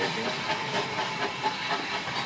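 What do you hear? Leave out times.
GWR 57xx-class 0-6-0 pannier tank steam locomotive No. 9681 pulling its train away: a steady hiss of steam with faint irregular knocks from the train.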